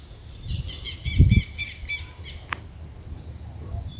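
A small bird singing: a run of quick, repeated high chirps, several a second, for about two seconds, with a brief low rumble partway through.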